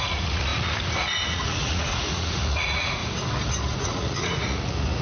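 Flour being whisked into melted butter in a small stainless steel saucepan to make a roux, sizzling gently, with light ticks of the wire whisk against the pan in the second half, over a steady low hum.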